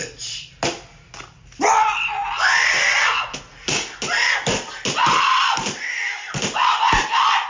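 A person screaming loudly for several seconds, broken by many sharp impacts.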